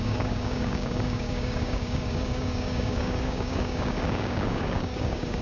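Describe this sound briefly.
Motorcycle engine running at a steady cruise, with wind noise over the microphone.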